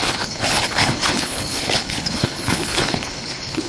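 Dry leaf litter rustling and crackling in short, scattered bursts as a juvenile tegu is handled on the forest floor. A faint, steady chorus of night insects runs behind.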